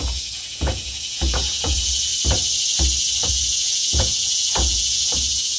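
Steel barrel-tumbler frame turning with a plastic drum in it, giving a series of light knocks and clunks about one or two a second as the barrel shifts and bumps in the frame. Behind it is a steady high insect buzz that swells about a second in.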